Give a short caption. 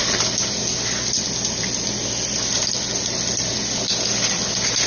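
Breaded potato balls deep-frying in hot oil in a pot, a steady sizzle full of small crackling pops.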